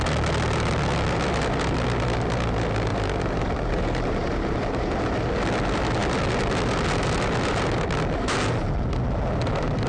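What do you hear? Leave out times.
ATV engine running steadily under load while its steel plow blade scrapes snow and slush off a driveway, with wind noise on the microphone.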